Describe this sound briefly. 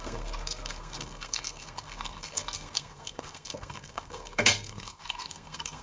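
Close-up eating sounds of a person eating biryani and meat curry by hand: chewing and wet mouth clicks and smacks. A few louder sharp clicks stand out.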